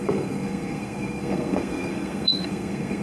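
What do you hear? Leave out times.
Schneider Conext SCP system control panel giving short high key-press beeps as its buttons are pressed to scroll the menus.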